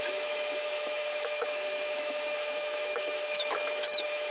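Spoon scooping solid beef tallow out of a plastic tub: a couple of light clicks, then two short high squeaks as it scrapes the tub, over a faint steady hum.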